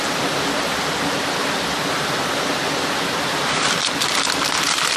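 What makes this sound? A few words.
sizzling food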